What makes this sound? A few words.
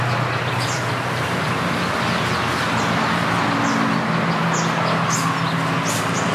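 birds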